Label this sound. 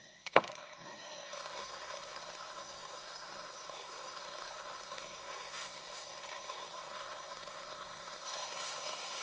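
gas torch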